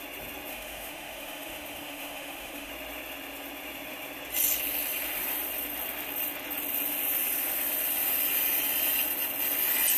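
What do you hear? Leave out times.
A cheap bandsaw running and cutting a strip from a pink foam insulation board.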